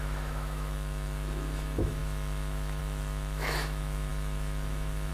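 Steady electrical mains hum with many evenly spaced overtones. Over it, faint whiteboard marker strokes, with a soft knock about one and a half seconds in and a short scratchy stroke about three and a half seconds in.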